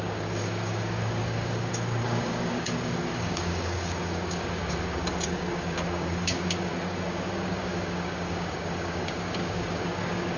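Cordless drill running steadily as its bit bores into a car's rear quarter panel. Its hum drops a little in pitch a little under three and a half seconds in, and a few sharp ticks sound over it.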